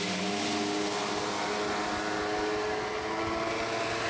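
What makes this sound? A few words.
jet ski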